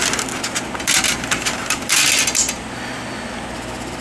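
Thin metal electrolysis-cell plates clinking and scraping against one another as they are handled, in a few short clusters of sharp metallic clicks over the first three seconds.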